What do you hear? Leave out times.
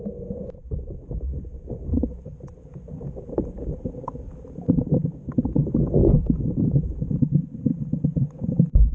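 Muffled underwater sound picked up by a GoPro in a submerged bottle fish trap: low rumbling with irregular knocks and bumps.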